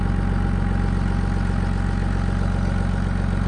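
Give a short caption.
A 1999 Dodge's 5.9-litre Cummins inline-six turbo-diesel idling steadily, heard close up in the open engine bay.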